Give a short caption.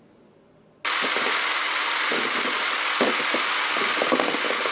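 A drill driving a stirring attachment, whisking liquid to a froth in a plastic bowl.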